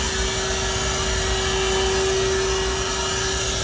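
Steady machine hum with one constant tone, over a low rumble.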